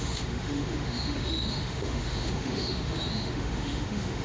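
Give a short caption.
About a dozen short, high chirps from a small animal, coming in loose runs.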